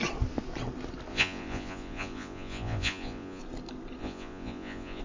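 A person chewing a mouthful of shrimp dipped in butter sauce, close to the microphone: wet mouth sounds with scattered short, sharp smacks and clicks.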